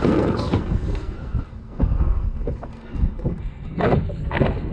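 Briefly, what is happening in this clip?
Scattered hollow knocks and thumps of a small plastic boat hull and gear as a person climbs in and pushes off from a dock by hand, over a steady low rumble of wind on the microphone.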